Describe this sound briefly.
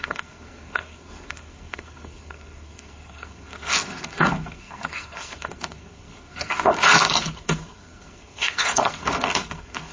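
Paper pages of a spiral-bound book being turned and handled.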